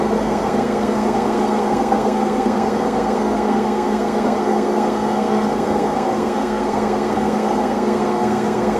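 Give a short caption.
Boiler room room tone: a Lynx condensing boiler and its plumbing running steadily, a constant machine hum with several steady tones over a low rushing noise.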